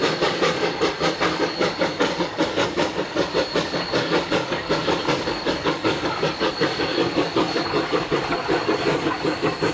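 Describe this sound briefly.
A train running.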